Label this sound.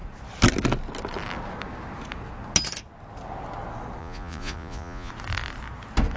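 drill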